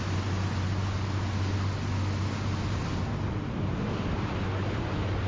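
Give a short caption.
Fishing boat's engine running steadily under way with a low hum, over the rush of the churning wake and some wind on the microphone.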